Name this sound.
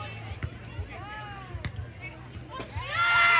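voices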